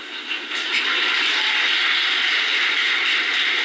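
Audience applauding, a dense steady clapping that swells about a second in and holds.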